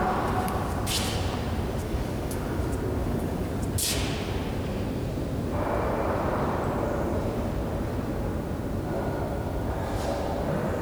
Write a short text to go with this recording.
Ambience of St Denis. Restoration work on the south transept, visitors talking and milling around taking photos the edges of all softened by the live acoustic. Recorded using the internal microphones of a Tascam DR-40.